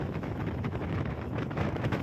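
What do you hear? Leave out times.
Strong wind buffeting the microphone on the open deck of a passenger boat, over the steady running of the boat and the rough sea. The wind roar stays loud throughout.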